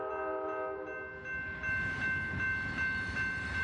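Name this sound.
train horn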